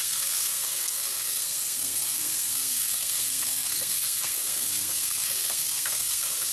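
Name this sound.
faucet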